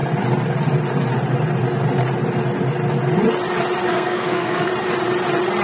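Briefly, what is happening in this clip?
Blendtec blender motor running, blending a jar of ice and almond milk into a frappé, a steady loud whir.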